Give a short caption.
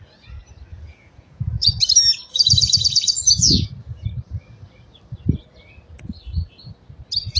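Goldfinch singing in five separate bursts of fast, twittering trills with short pauses between them.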